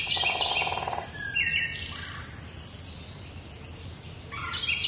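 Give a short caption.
Birds singing.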